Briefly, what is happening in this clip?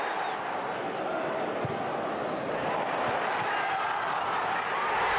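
Football stadium crowd cheering and applauding after a goal: a steady, dense wash of many voices and clapping.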